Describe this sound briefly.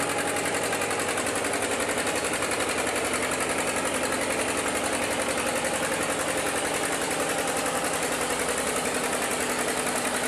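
Old farm tractor engine running steadily under load as it drags a weight-transfer pulling sled.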